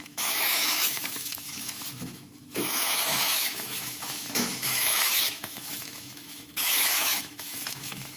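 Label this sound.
knife cutting paper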